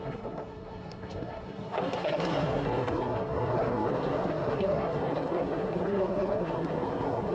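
Boat motor running steadily, cutting in suddenly a little over one and a half seconds in, with wind and water noise underneath.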